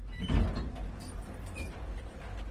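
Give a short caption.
1982 KONE hydraulic elevator heard from inside the car: a steady low hum while it travels.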